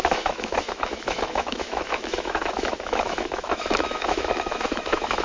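Many feet in boots walking together: a dense, irregular tramp and shuffle of a large group moving in a column, steady throughout.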